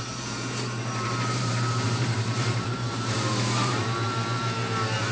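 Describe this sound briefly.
Stainless steel centrifugal juicer running with a steady motor hum and a high whine while pineapple pieces are pushed down its chute, the noise growing louder and the whine dipping in pitch under load.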